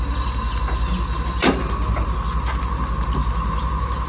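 Propane camp stove burner running with a steady low fluttering rumble and a faint steady whistle, with one sharp click about one and a half seconds in.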